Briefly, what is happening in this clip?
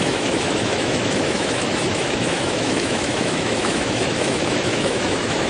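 Waterfall: water pouring down in a steady, unbroken rush.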